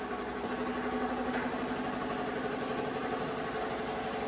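Steady engine-like hum of a motor running, holding one pitch throughout, with a faint knock about one and a half seconds in.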